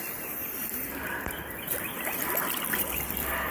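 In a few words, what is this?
stream water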